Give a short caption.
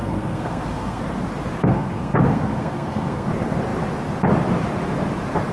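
Aerial fireworks shells bursting during a display.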